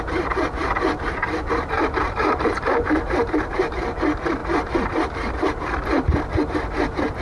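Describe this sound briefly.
Home-made bow saw cutting through a log on a sawbuck: a steady, even rhythm of back-and-forth strokes of the blade through the wood.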